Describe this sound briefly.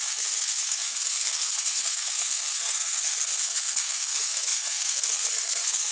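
Chopped red spinach (lal shak) sizzling in hot mustard oil in a wok: a loud, steady, high hiss as the wet leaves fry.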